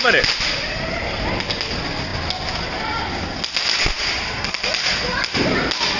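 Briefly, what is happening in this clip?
Handheld spark-spraying firework held aloft on a stick, with a steady hiss and scattered crackling pops from it and from ground fireworks.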